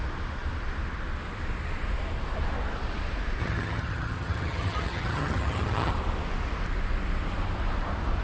cologne, stadtgarten, soundmap, venloerstrasse
stereofeldaufnahmen im september 07 mittags
project: klang raum garten/ sound in public spaces - in & outdoor nearfield recordings
stadtgarten park, venloerstrasse